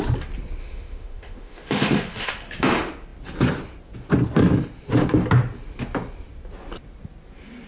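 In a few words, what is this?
cordless drill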